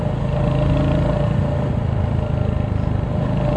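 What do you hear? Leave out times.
Royal Enfield Hunter 350's single-cylinder engine running steadily as the motorcycle cruises along a city street, with a low rumble and a steady hum.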